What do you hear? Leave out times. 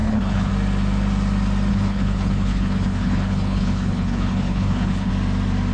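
Compact tractor's engine running at a steady speed while it drives.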